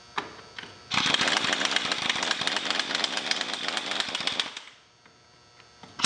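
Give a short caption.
Impact wrench run on a tractor wheel's lug nuts.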